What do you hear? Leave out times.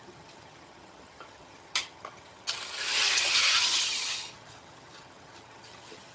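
Handheld electric drill with a 5/16-inch bit boring a hole through a plastic intercooler pipe, run in bursts.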